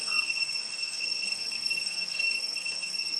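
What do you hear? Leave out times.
Cicadas droning on one steady high pitch.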